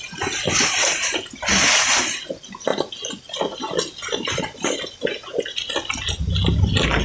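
Goat eating fresh leafy branches: irregular crunching and snapping of leaves as it bites and chews, with brief rustles of foliage being pulled. A low steady hum comes in near the end.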